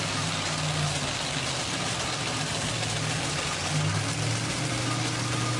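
Diesel farm tractor engine pulling hard under full load, a steady deep drone with a constant rushing noise over it.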